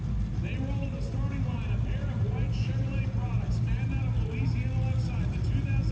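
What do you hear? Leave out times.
Idling car engines making a steady low drone, with indistinct voices talking over it. There are no revs or passes.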